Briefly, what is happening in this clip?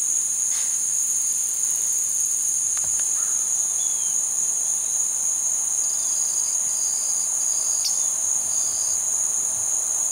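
Steady, high-pitched chorus of insects, with a few brief chirps and ticks over it.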